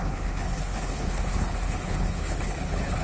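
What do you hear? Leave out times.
Steady low drone of a high-speed catamaran ferry's engines with a hiss over it as the ferry comes in toward its berth.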